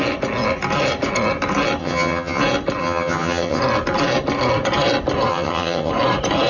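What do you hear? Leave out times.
Electric crockmeter running: a steady motor hum under a fast, continuous rasping as its cloth-covered rubbing finger scrapes back and forth over the printed T-shirt fabric in a colour-fastness-to-rubbing test.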